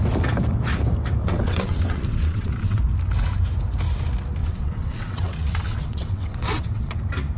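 Plastic fuel injector electrical connectors being pressed, unlatched and pulled off by hand, giving scattered small clicks and scrapes over a steady low rumble.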